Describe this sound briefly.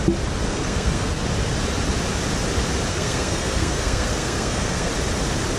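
Aharbal waterfall and the Veshaw River's rapids rushing steadily through a rocky gorge.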